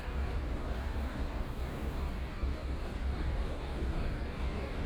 Wai'ao Station, Taiwan - outside the station
Standing on a small square outside the station, In front of the traffic noise, The distant sound of the waves, Binaural recordings, Zoom H4n+ Soundman OKM II